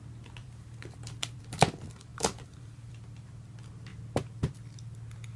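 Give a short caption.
Hands rummaging in soil-like substrate in a clear plastic case.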